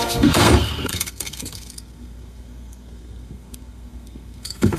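A brief jingling rattle about half a second in, followed by faint taps and a single thump near the end.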